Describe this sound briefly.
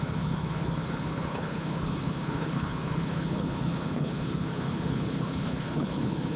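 Small petrol engine of a hydraulic rescue-tool power unit running steadily while a spreader is worked on a car door.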